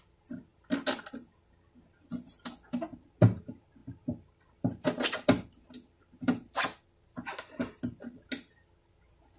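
Low E nylon string being threaded and knotted at a classical guitar's tie-block bridge: irregular scrapes, rubs and ticks of the string and fingers against the bridge and top, in short bursts with brief pauses.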